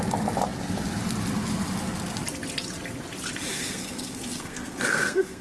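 Chopped vegetables sizzling in a frying pan over cooking onions, then a kitchen faucet running into the sink, with a short clatter about five seconds in.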